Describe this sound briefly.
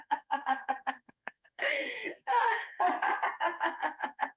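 Laughter-yoga laughter from a voice.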